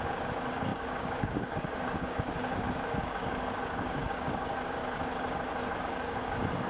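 An engine running steadily, a continuous low hum with faint steady tones and no changes in pitch.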